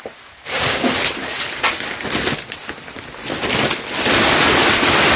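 Plastic sack of planting soil crinkling as it is tipped up, with the soil pouring and pattering out of it. It starts about half a second in and gets louder about four seconds in.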